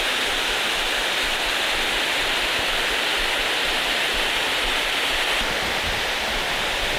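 Mountain stream rushing and splashing down small cascades over boulders, a steady rush of water.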